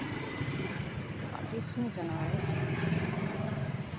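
Street traffic noise: scooter and motorcycle engines running, with people's voices mixed in.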